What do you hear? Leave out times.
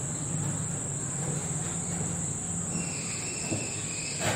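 A steady high-pitched trill in the background.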